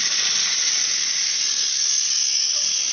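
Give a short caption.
Battery-powered Thomas & Friends toy train motors whirring steadily as the engines run past on plastic track.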